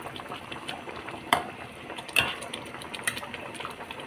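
Metal spatula scraping and clinking against a wok as a curry sauce is stirred while it simmers, with soft bubbling underneath. Two sharper clinks stand out, about one and a half and two and a half seconds in.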